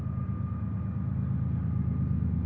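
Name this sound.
freight train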